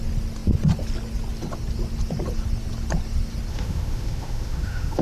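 Water lapping against the hull of a fiberglass bass boat, heard as a low rumble under a faint steady hum, with a few sharp knocks on the boat, the clearest about half a second in and near the end.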